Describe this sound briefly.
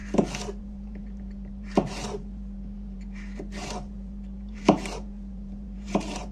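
Kitchen knife slicing a red sweet pepper into strips on a wooden cutting board.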